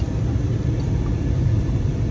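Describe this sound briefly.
Airliner cabin noise on the approach to landing.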